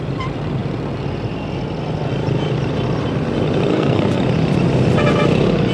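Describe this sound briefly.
Street traffic.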